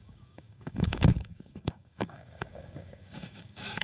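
Handling noise on a phone's microphone as it is swung about. There is a loud knock about a second in and a few lighter clicks, then a breathy rustling near the end.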